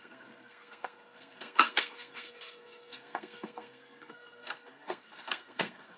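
Ceiling TV lift's small electric motor running with a steady hum as it slowly lowers the TV out of its cabinet. Several sharp clicks and ticks sound over it, the loudest about one and a half seconds in.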